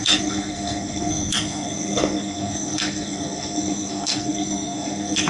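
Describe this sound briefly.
Close-up sounds of eating roti and chicken curry by hand.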